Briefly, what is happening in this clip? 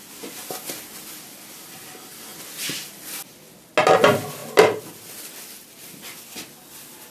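Ceramic plates being handled and set down on a stone countertop: a few light clinks.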